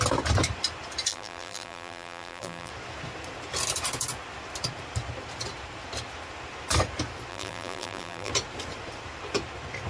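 Metal hand tools and small scrap parts clinking and clattering on a workbench as a microwave is stripped down. One sharp click about six and a half seconds in is the loudest sound.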